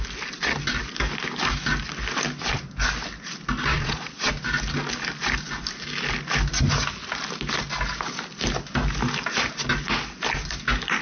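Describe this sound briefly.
Hands squishing and folding slime: a steady run of small sticky crackles and pops.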